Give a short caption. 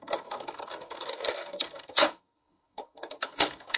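Small magnetic balls being handled. First comes a fine rattling clatter as loose balls are shuffled, with occasional sharp clicks.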